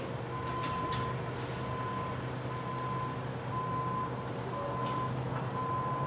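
Front-loader garbage truck backing up, its reversing alarm beeping steadily a little more than once a second over the running diesel engine.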